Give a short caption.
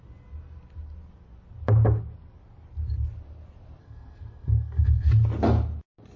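A few sharp knocks and thumps over a low rumble.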